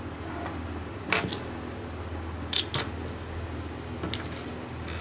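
Small plastic Lego pieces clicking as they are handled and fitted together. There are a few scattered clicks, the sharpest about halfway through with a second one just after it.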